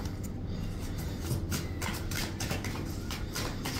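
Tarot cards being shuffled by hand: a run of faint soft clicks and flicks, a few each second, growing busier after the first second or so.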